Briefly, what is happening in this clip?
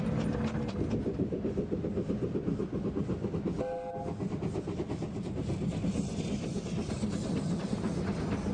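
Narrow-gauge steam locomotives passing at close range. The 1899 Krauss engine Sragi No.1 runs by with its train, a dense rapid clatter of exhaust beats and wheels on the rails.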